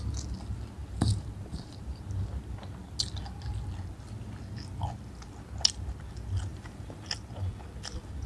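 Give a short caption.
Close-up chewing of chicken biryani and fried chicken eaten by hand, with many scattered wet mouth clicks and smacks.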